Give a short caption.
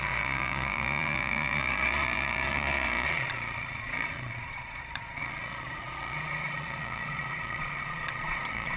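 ATV engine running under steady throttle while climbing a steep dirt hill.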